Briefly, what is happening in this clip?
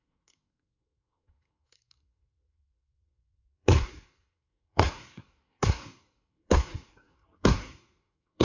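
Gunshots from a shooter firing a USPSA stage.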